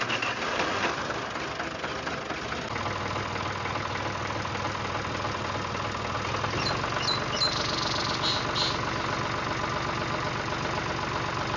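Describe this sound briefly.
Tractor engine sound, a steady rhythmic chugging idle, going with a remote-control toy tractor.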